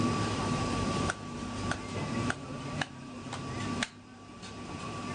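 A wooden club striking a large whole fish on a wooden chopping block: sharp knocks about twice a second, the loudest about four seconds in. A steady noisy din fills the first second or so before the knocks begin.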